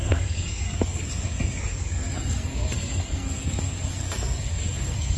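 Garden ambience: a few short bird chirps and a steady high insect drone over a low rumble, with faint scattered clicks.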